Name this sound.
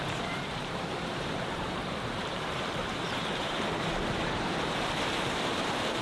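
waves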